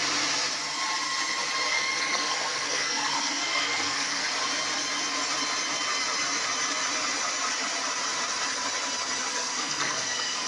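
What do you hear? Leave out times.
Band sawmill running, its blade sawing lengthwise through a black acacia log with a steady, high-pitched cutting noise.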